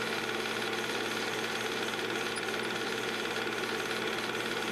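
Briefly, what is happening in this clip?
Movie projector running: a loud, steady mechanical whir with a rapid, even clatter, unchanging throughout.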